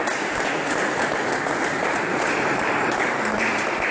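A small group of people applauding, many quick irregular hand claps overlapping.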